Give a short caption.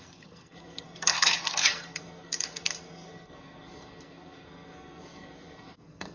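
Iced coffee being made in a ceramic mug: liquid poured in.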